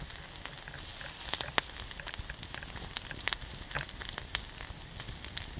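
Small wood campfire crackling, with irregular sharp pops over a faint hiss; the loudest pop comes about one and a half seconds in.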